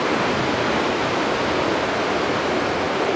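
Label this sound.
waterfall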